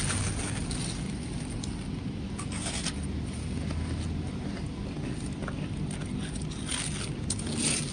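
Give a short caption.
Fingers scraping and breaking up thick freezer frost: a long run of irregular crunchy scrapes and crackles over a steady low hum.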